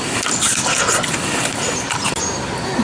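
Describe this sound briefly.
Forest ambience.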